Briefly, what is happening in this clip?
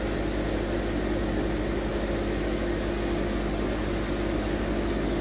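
Bobcat skid-steer loader's engine running steadily, heard close from the operator's cab.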